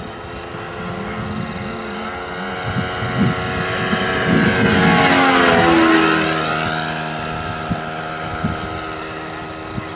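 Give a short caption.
HP VT21 four-stroke glow engine, with a rotary valve in the head, running at full throttle in a radio-control model plane on two low passes.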